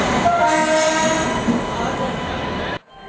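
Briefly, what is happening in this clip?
An Indian Railways electric-hauled passenger train runs past close to the platform: a loud, steady rumble of wheels on rails with brief high wheel squeals.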